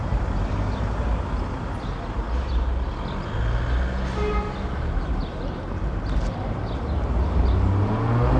Berlin: Vermessungspunkt Friedelstraße / Maybachufer - Klangvermessung Kreuzkölln ::: 26.05.2011 ::: 19:03
Berlin, Germany, 26 May 2011